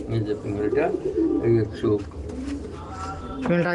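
Domestic pigeons cooing in a loft, several birds at once, a low, warbling murmur of coos. A man's voice comes in near the end.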